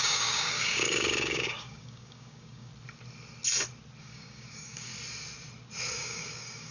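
A woman blowing out long breaths through pursed lips: a long exhale that ends in a short voiced groan, a short sharp breath about halfway through, then a softer exhale near the end.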